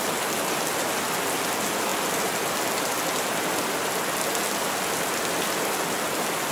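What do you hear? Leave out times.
Heavy rain falling steadily through tall trees, an even, unbroken hiss with no thunder.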